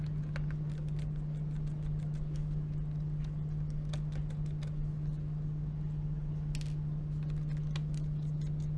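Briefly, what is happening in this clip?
Steady low hum with scattered small clicks and scrapes of a screwdriver and screws being worked out of a plastic laptop bottom cover.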